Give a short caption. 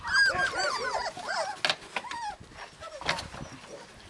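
Husky puppies whining and yipping.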